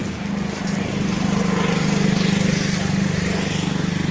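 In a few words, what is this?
engine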